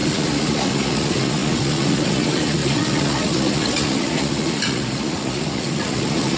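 Steady low background hum of a busy seafood market, with a few faint clicks and knocks.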